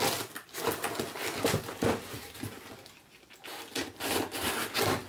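Large cardboard shipping box being opened by hand: irregular crackling and rustling of cardboard and packing tape, with two sharper snaps about one and a half seconds in and near the end.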